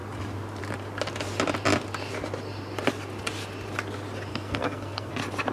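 Rustling, crinkling and small clicks of cardboard packaging being handled and opened, over a steady low electrical hum.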